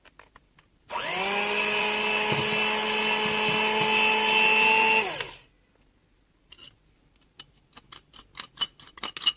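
Electric hand mixer beating eggs and powdered sugar. Its motor spins up about a second in, runs steadily for about four seconds, then winds down and stops. A few faint taps near the end.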